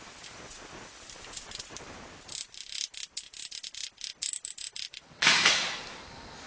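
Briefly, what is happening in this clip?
Light metal clicks.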